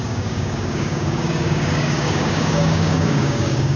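A steady, low engine-like drone that rises a little in pitch and loudness about three seconds in.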